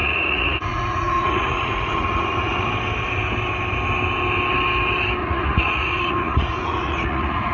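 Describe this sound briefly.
A shop-vac-powered upholstery extractor running steadily with a high motor whine while its clear hand tool is drawn across a wet fabric couch cushion, sucking up cleaning solution.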